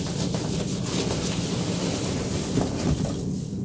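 Loose packing peanuts rustling and shifting as hands dig through them in a cardboard box: a dense scatter of small scratchy clicks that thins out briefly near the end.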